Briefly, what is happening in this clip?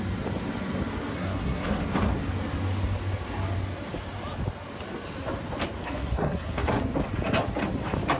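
Tracked excavator's diesel engine running steadily while it digs.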